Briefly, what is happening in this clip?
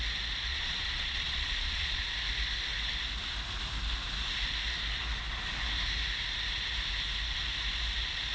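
Steady wind rush on the microphone mixed with engine and road noise from a touring motorcycle cruising at road speed.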